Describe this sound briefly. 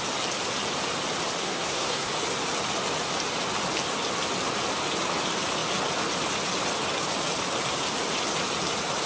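Steady, even rain, the drops splashing onto standing water.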